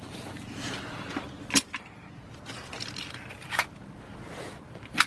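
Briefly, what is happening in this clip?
A person shifting about under a jacked-up car on cardboard: shuffling and scraping, with four sharp clicks or knocks spread through it, over a low steady hum.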